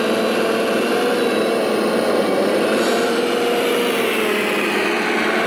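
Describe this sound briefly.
Radio-controlled model vehicle running: a steady engine-like hum whose pitch wavers up and down as it drives.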